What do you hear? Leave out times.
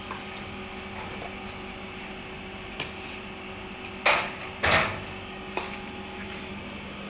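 Plastic containers and bags being handled: scattered light clicks and rustles.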